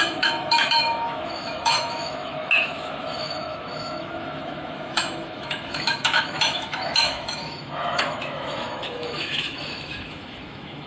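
Metal spoon clinking against steel bowls and a drinking glass as salt is scooped and added to water, in irregular light clinks and taps.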